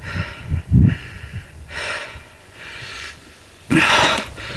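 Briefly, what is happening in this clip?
A person breathing in short, repeated puffs and sighs close to the microphone, with a chainsaw not running.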